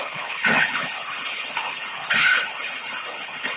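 Two short clatters about a second and a half apart as a metal spatula sets roasted puris down on a metal plate, over a steady faint hiss.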